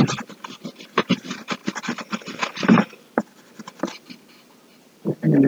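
A brown wax crayon scribbling on paper as a hat is coloured in: rapid back-and-forth strokes for about three seconds, then a few scattered strokes. A short low hum comes near the end.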